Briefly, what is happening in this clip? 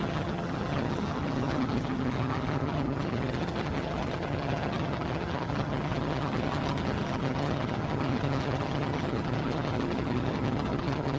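Benelli TRK 502's parallel-twin engine running through its stock exhaust while riding, heard from the rider's seat under heavy wind noise on the microphone.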